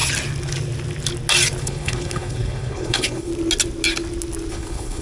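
Metal ladle scraping and clinking against a wok, several short strokes, as chunks of green papaya and chicken feet are stirred, over a steady sizzle of the cooking pot.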